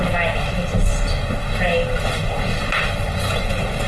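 Room sound in a hall with faint voices, a low bump about a second in and a single sharp click near three seconds.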